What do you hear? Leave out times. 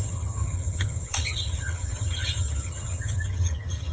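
Garden scissors snipping green bean pods off the plant: two sharp clicks.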